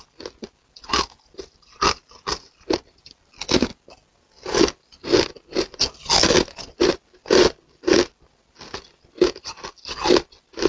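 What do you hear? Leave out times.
Hard frozen ice crunched and chewed close to the microphone: quick, irregular runs of sharp cracks and crunches.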